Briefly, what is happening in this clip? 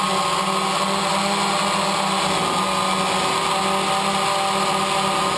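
DJI Phantom quadcopter's electric motors and propellers whining steadily in flight, picked up by the camera on the drone, over a constant hiss of rushing air. The pitch wavers slightly as the motors adjust.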